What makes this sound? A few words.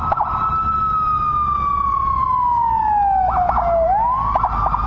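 siren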